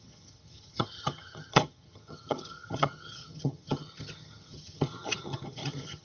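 Scattered light clicks and small plastic knocks from the greased gear train of a BMW N53 throttle body being turned and handled by hand.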